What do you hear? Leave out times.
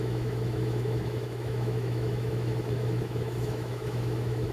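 Automatic instant-ramen cooker (HAUSCOOK FCH-D220) running mid-cycle as it cooks the noodles: a steady low hum over a faint even hiss, with a few faint ticks.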